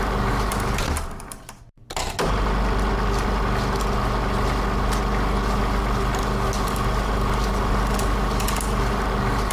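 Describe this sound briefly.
16mm film projector running steadily with a low hum.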